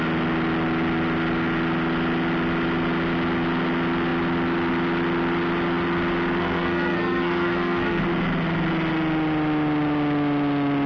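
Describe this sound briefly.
Motorcycle engine running at highway speed, its pitch climbing slowly and steadily as the bike gains speed.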